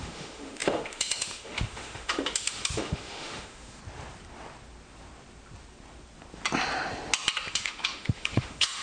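Ratchet of a torque wrench clicking as main bearing cap bolts are run down, with an occasional knock. The clicking comes in two spells, and the second, near the end, is quicker and denser.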